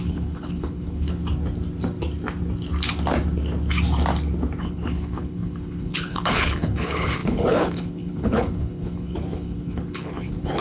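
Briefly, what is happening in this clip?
Close-miked chewing and mouth sounds of a man eating rice and beef bopis by hand, with irregular clicks and smacks, over a steady low hum.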